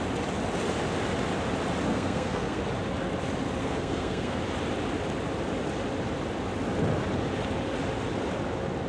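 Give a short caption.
Steady wind and water noise.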